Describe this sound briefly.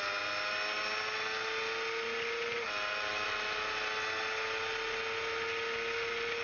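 Sportbike inline-four engine at full throttle in a roll race, its pitch climbing through the gears with four quick drops at the upshifts.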